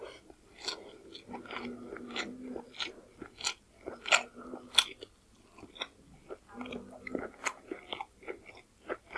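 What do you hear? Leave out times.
Close-miked chewing of rice and chicken curry eaten by hand.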